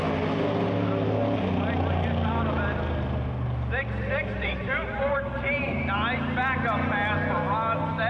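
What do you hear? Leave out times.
Outlaw 10.5 drag cars at full throttle making a quarter-mile pass. The loud engine note steps up in pitch several times as they pull through the gears.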